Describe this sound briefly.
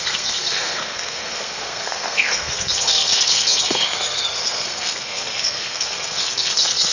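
Forest ambience: a steady high-pitched hum.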